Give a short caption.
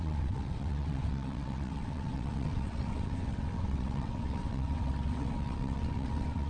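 Small sightseeing boat's outboard motor running steadily under way: a low engine hum with a faint high whine held at one pitch.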